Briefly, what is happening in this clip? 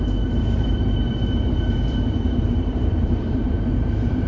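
Melbourne suburban electric train running along the line, heard from on board.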